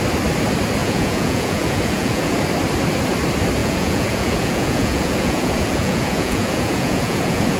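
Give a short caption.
River rapids rushing: a steady, unbroken roar of fast water over rocks.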